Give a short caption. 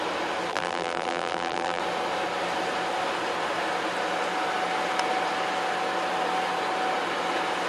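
Waterjet-propelled coast guard patrol vessel running at speed.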